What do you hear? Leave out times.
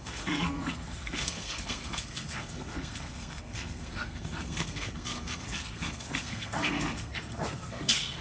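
Two small dogs, Chihuahua puppies, play-fighting, with short dog noises coming over and over at uneven intervals.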